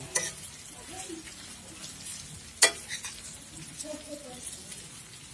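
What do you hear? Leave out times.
Food sizzling in hot oil in a pan while it is stirred with a spoon.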